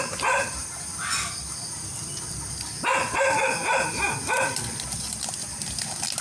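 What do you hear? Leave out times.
Dog barking in quick runs of short, high-pitched yaps.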